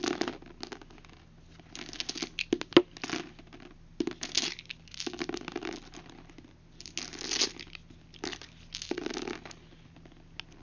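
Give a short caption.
A handful of small plastic six-sided dice being scooped up and rolled again and again onto a paperback book cover.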